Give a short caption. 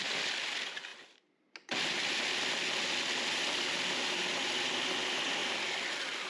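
Ninja food processor crushing dry vanilla wafers into crumbs, run in two pulses.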